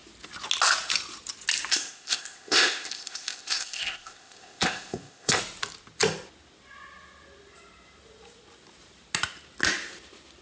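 Clear slime studded with beads being stretched and pressed by hand, giving sticky crackling squelches, then a series of sharp pops. There are two more sharp pops near the end.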